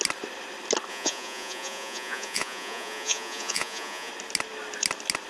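Computer mouse clicking: about seven sharp single clicks at irregular intervals, against near silence.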